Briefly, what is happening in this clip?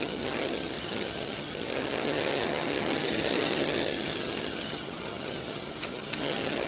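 Skis running through deep powder snow, with wind rushing over the camera's microphone as a steady hiss.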